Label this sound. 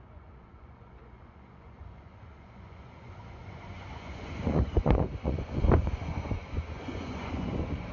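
passenger train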